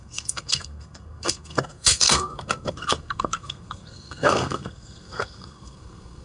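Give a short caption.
Aluminium can of carbonated watermelon soda being opened: a thump and a few clicks as the ring-pull is worked.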